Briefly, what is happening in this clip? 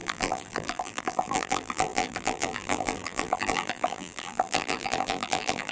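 Wooden mallet tapping a steel carving chisel into a wooden vase.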